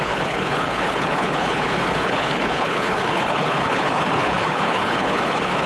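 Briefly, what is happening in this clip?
Heavy rain falling on a car's roof and windscreen, heard from inside the car.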